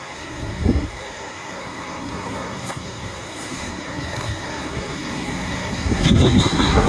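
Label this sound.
wind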